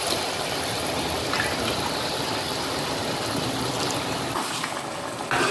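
Masala gravy bubbling in a steel kadhai as boiled chickpeas are ladled in with a wet splash and stirred. A single sharp knock near the end.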